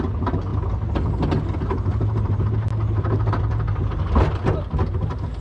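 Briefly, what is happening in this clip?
Roller coaster train climbing the lift hill: a steady low rumble with irregular metallic clanks and clicks from the train and track.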